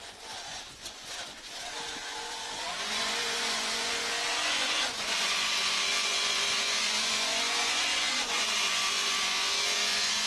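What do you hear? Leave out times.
Volvo 940 Group H rally car heard from inside the cabin at full speed on gravel. The engine climbs in pitch and drops back several times as it shifts up through the gears, over a steady loud din of tyres on loose gravel.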